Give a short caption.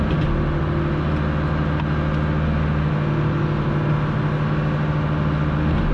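Diesel engine of heavy earthmoving equipment running steadily at working speed.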